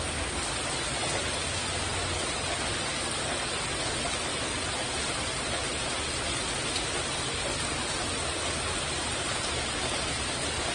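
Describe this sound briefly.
Heavy rain falling steadily on a porch roof overhead, a dense, even hiss that never lets up.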